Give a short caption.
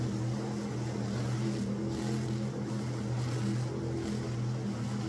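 Monster truck engine held at steady high revs while the truck spins donuts in the dirt, its note wavering slightly without ever dropping off.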